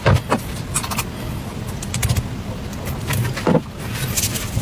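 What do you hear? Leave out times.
Occasional sharp knocks and clicks from an electric crepe pan being handled and set down on a wooden board, over a steady low hum.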